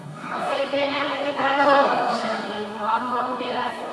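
Speech: a single voice talking in a large church hall.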